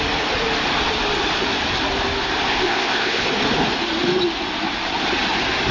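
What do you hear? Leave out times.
Rollers of a long roller slide running under a rider at speed.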